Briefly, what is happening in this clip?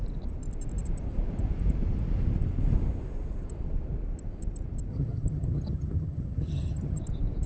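Wind buffeting the microphone of a camera on a tandem paraglider in flight: a loud low rumbling rush that swells and eases.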